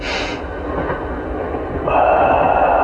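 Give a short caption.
A wounded man's short gasping breaths.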